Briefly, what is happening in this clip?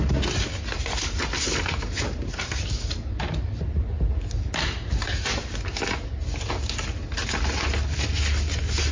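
Paper bills and cloth-patterned envelopes rustling and being handled on a desk, with scattered light taps.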